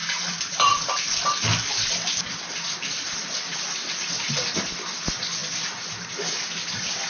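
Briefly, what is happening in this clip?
Water running and splashing steadily, with small clicks scattered through it.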